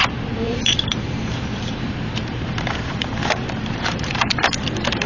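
Clear plastic packaging of a model airliner being handled, giving scattered sharp clicks and crackles with a quick cluster of them near the end, over a steady low background hum.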